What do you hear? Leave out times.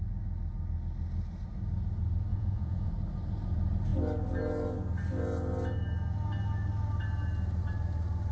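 CN freight diesel locomotive approaching with a steady low engine rumble that grows louder as it nears.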